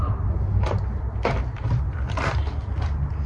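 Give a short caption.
Aerosol spray can of primer sprayed in short, quick bursts.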